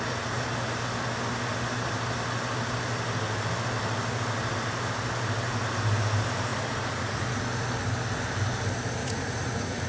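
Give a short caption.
Steady rush of a blower fan pushing air through a flexible foil dryer duct, with a low hum underneath.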